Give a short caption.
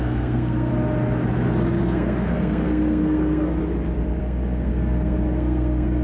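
Bobcat T40.180SLP telehandler's diesel engine running steadily, with a steady low hum.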